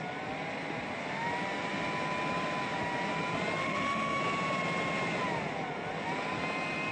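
Electric food processor running, its blade working tart dough of flour and butter. The motor whine holds steady, sags in pitch about five and a half seconds in, then picks up again.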